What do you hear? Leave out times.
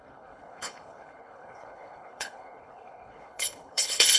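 Camping gear and cookware being handled: scattered sharp clicks and knocks.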